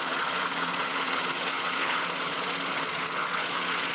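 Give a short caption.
Alpi Syton AH-130 light helicopter's engine and rotor running steadily in a low hover close by, with a thin high whine over the rotor noise.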